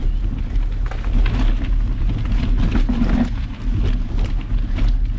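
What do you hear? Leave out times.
Mountain biking on a dirt singletrack heard through an action camera's microphone: a steady heavy low rumble of wind and ride vibration, with crackling and rattling from tyres rolling over dirt, stones and dry leaves.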